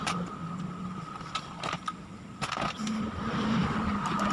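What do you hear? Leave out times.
Sharp clicks and light clinks of pliers and wires being handled against the metal amplifier chassis, a handful of separate taps over a steady background hum.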